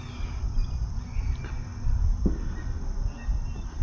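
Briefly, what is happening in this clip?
Wind buffeting the microphone in a low, uneven rumble.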